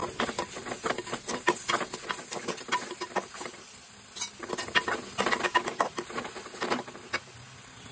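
Wooden spatula stirring chopped ridge gourd in an earthenware clay pot, with irregular scrapes and knocks against the pot. It goes in two bouts with a short pause about three and a half seconds in, and quietens near the end.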